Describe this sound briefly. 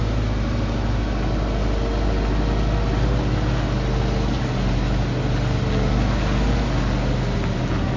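Volvo L45G compact wheel loader's diesel engine running as the machine drives and manoeuvres, with a whine that rises and falls in pitch as the revs change.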